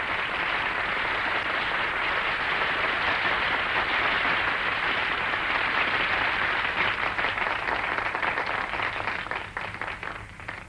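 Concert-hall audience applauding: a full round of clapping that thins into scattered claps and dies away near the end.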